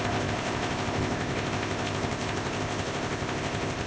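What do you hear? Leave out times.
Multi-needle embroidery machine stitching at speed: a fast, even needle clatter with a steady whine.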